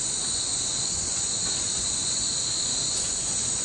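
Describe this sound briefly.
Steady, high-pitched chorus of tropical forest insects, with a faint pulsing in its lower band.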